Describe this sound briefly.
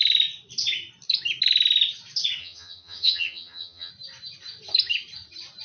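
Female prenjak (prinia) calling: sharp, high chirps in quick clusters of two to five, with short pauses between the clusters.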